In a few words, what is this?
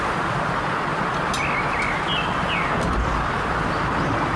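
hiss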